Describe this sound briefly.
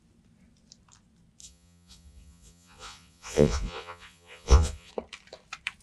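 Soaked, mushy bar soap and its lather being squeezed and worked: dense, irregular crackling and squelching.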